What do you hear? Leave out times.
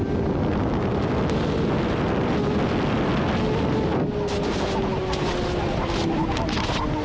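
Sportbike engine running hard at highway speed with heavy wind noise on the helmet microphone.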